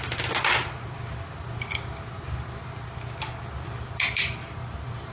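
Light clicks and taps of plastic Lego Technic pieces being handled and fitted together: a cluster of clicks in the first second, a faint one about two seconds in, and two quick clicks a little after four seconds.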